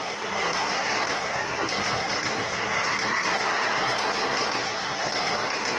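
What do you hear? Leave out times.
Indian Railways blue sleeper-class passenger coaches passing close by at speed: a loud steady rush of wheels on rail.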